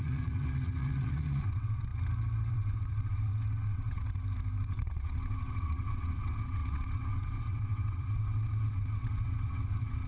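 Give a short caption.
Motorcycle engine running as the bike rides along a street, recorded from a camera on the bike. Its pitch rises slowly.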